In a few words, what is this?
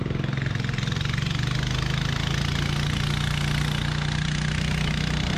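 boat engine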